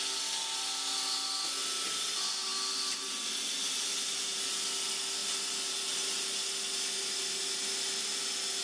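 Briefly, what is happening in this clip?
Strippit LVD hydraulic press brake's hydraulic pump and motor running steadily: an even hiss with a constant pitched drone through it, no ram strokes.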